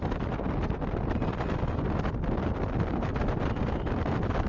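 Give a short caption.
Steady rush of wind and road noise from inside a moving car, with wind buffeting the microphone in many quick gusts.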